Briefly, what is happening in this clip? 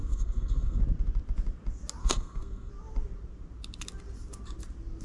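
Light, irregular clicks and taps of small tools and phone parts being handled during an iPhone battery repair.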